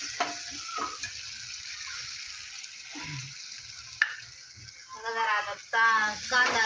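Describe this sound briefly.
Steel spoon scraping and clinking against a stainless steel pot as a tomato and spice base for sambar is stirred while it fries, with a steady sizzle.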